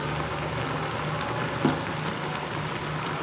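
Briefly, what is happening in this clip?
Elephant apple slices boiling in water in an aluminium pot, a steady bubbling hiss as a wooden spatula stirs them.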